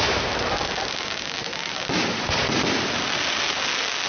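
Aerial fireworks display: a dense run of crackling with several sharp bangs from bursting shells. The bangs come just after the start and in a cluster around two to three seconds in.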